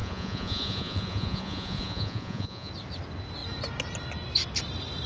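Small domestic chick peeping in short, high, repeated chirps over a steady low outdoor rumble, with a few sharp clicks near the end.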